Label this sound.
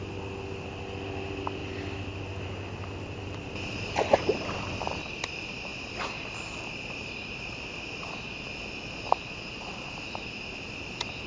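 cricket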